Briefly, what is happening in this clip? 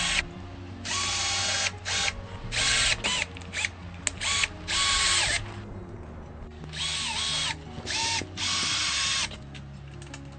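Bosch cordless drill/driver driving screws into a particleboard furniture panel in about a dozen short stop-start bursts.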